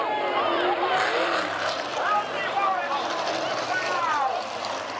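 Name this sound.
race car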